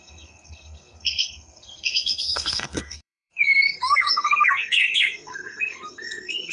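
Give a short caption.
White-rumped shama singing.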